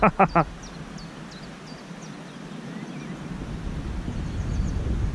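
Outdoor ambience: a few short, high bird chirps, with wind noise on the microphone building up over the second half. It opens with a few quick syllables of a man's voice.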